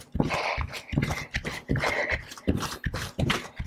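A woman breathing hard and fast, about two breaths a second, from the effort of quick mountain climbers. Soft thuds of bare feet landing on a yoga mat come with each step.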